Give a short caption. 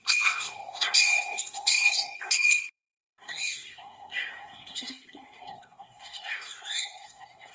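Birds calling.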